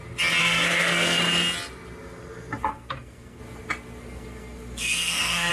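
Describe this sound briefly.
Hammer A3 31 jointer-planer with a helical cutterhead surfacing an old pallet board.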